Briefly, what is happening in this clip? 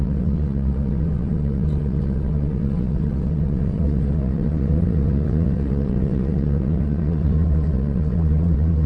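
Steady drone of a hybrid city bus's drivetrain heard from inside the cabin, with a constant low hum.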